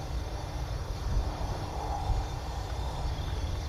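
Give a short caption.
Marsh ambience: a few faint, scattered bird calls over a steady low rumble.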